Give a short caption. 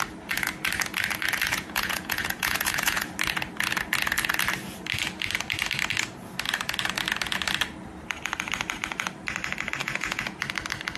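Typing on a KBDFans Tiger80 mechanical keyboard with lubed Ashkeebs Auralite switches, a polycarbonate plate, PBT keycaps and no foam inside.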